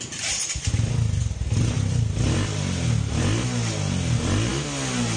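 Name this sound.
motorcycle engine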